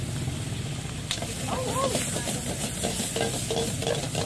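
Food sizzling and frying in a wok over a high gas flame, with a metal spatula stirring and scraping against the pan in short clicks, over the steady rush of the burner.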